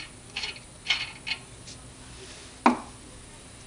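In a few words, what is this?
metal parts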